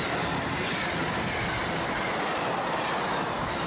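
Passenger train rolling past at speed: a steady rush of wheels on the rails as the locomotive and stainless-steel coaches go by.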